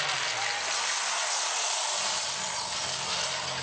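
Loud, dense wash of club sound from a live DJ set, recorded on a phone, hiss-like and without clear beats. A low steady tone comes in about three seconds in.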